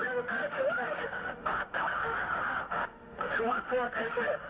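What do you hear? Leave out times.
Fire-department two-way radio traffic from a scanner tape: narrow-band, garbled voices with no clear words, broken by short squelch dropouts between transmissions.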